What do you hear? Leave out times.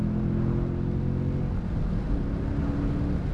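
Ford Mustang engine heard from inside the cabin while driving. Its pitch climbs under acceleration and drops back at gear changes a few times, with steadier cruising in between.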